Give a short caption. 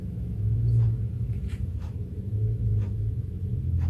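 Small paper and plastic merch packaging being handled and opened by hand: light rustling with scattered small clicks and ticks, over a low steady hum.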